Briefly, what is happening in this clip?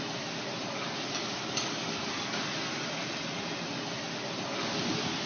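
Tomato sauce sizzling in a frying pan over a gas flame, a steady hiss.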